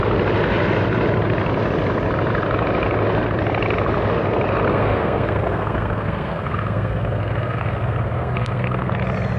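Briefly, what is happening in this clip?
Two Westland Lysander IIIAs with Bristol Mercury nine-cylinder radial engines flying past together.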